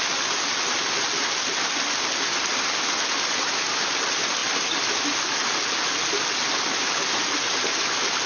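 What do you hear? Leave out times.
Waterfall pouring down a rock face: a loud, steady rush of falling water and spray.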